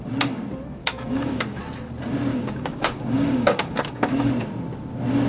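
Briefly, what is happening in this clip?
Green Mountain Grills Daniel Boone pellet smoker running.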